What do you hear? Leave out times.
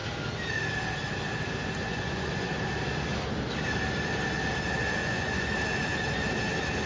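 Heavy-haul truck and multi-axle modular trailer, loaded with a ship hull, rolling slowly past with a steady heavy rumble. A high-pitched squeal from the running gear comes and goes several times.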